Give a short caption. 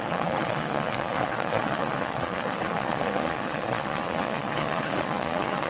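Stream water rushing and splashing down a small rocky cascade, a steady noise.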